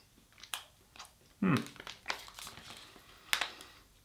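Foil-lined plastic snack bag crinkling in the hands as it is held open and rummaged, in a few separate sharp rustles. About one and a half seconds in there is a louder short burst with a brief low falling murmur.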